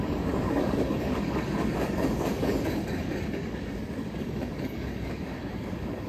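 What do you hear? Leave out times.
Freight train cars (tank cars, hoppers and boxcars) rolling past close by: the steady noise of steel wheels on the rails, swelling and easing slightly as the cars go by.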